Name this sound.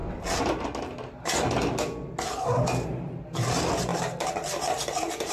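spatula scraping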